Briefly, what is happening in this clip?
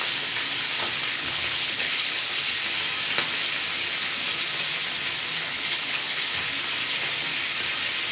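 Moringa drumstick pieces frying in hot oil in a nonstick pan: a steady sizzle.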